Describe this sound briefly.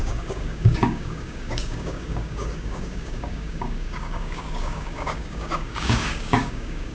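Medium-point nib of an ebonite fountain pen writing a line of handwriting on 90 GSM paper: faint, irregular strokes with a few small taps. The nib is smooth and wet-flowing.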